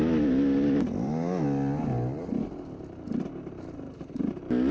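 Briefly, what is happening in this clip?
Dirt bike engine heard from on board, revving up and down on the throttle.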